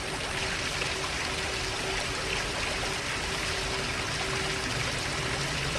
Fontaine Hotel de ville Paris
circulation
son mécanique
18 May 2010, 14:30